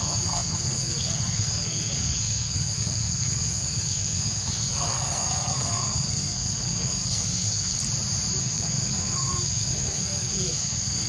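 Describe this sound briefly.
Steady high-pitched insect chorus, two unbroken droning tones, over a constant low rumble, with a few faint short chirps scattered through it.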